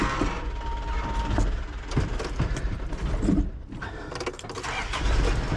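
Hino rollback tow truck's diesel engine running, heard from inside the cab, with a few knocks and clicks in the cab. The sound drops briefly about four seconds in, then picks up again.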